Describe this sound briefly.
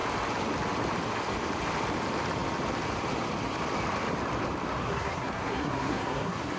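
Honda CB400 Super Four's inline-four engine running at a steady cruise, its pitch holding nearly constant, under heavy wind rush on the microphone.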